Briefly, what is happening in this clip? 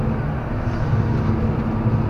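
John Deere tractor's engine running steadily under load, heard from inside the cab, together with the mechanical clatter of the trailed John Deere round baler picking up and rolling hay.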